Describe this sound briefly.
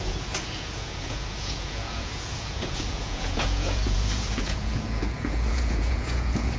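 Double-decker bus in motion, heard from the upper deck.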